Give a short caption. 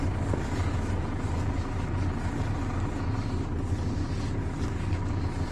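Tractor diesel engine running steadily at idle, with rustling and crunching close by.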